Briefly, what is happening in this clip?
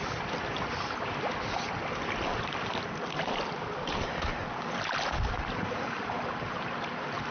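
Water splashing in the shallows as a hooked brook trout is brought in and landed by hand.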